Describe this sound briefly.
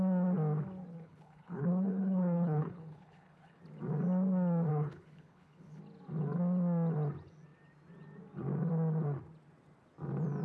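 A lion roaring in a long bout.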